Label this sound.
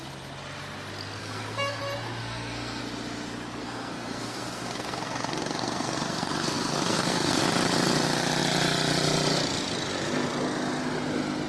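car engine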